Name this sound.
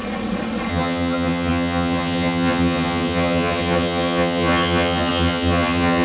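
steam locomotive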